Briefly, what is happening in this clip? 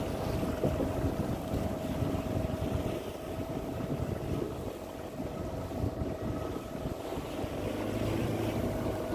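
Fishing boat's engine running steadily, with a constant hum-like tone over a low rumble, and wind buffeting the microphone.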